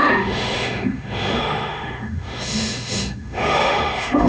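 A man breathing hard in gasps and heavy exhales after a set of barbell back squats, a few separate breaths with a louder one near the end.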